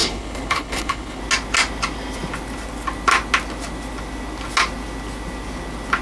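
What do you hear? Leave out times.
Scattered sharp clicks and light taps from small metal rifle parts and hand tools being handled during assembly, about ten in all.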